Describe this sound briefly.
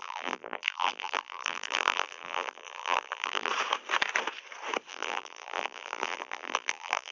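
Reshaped ice with mixed fruit being bitten and chewed close to the microphone: continuous, dense crunching and crackling as the ice breaks up between the teeth.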